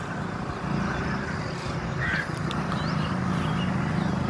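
Steady low rumble of vehicle engines and road traffic, with a few short bird calls over it.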